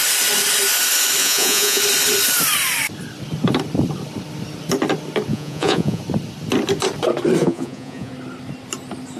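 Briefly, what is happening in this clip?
Angle grinder fitted with a sanding drum, sanding the curved notches in a pine board: a steady high motor whine over a hiss.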